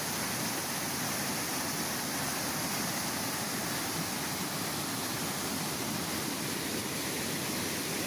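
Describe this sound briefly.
Steady rush of floodwater pouring down a rocky cutting and flowing fast across a railway track.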